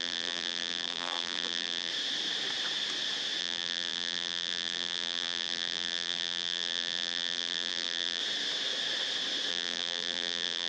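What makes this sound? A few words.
insects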